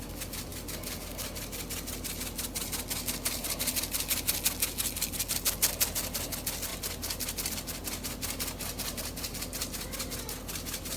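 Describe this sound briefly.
Shaker bottle of smoky salt and cracked pepper rub shaken rapidly over pork ribs: a fast, even rattle and patter of seasoning that swells.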